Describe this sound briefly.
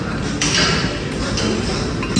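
Metal dumbbells clanking.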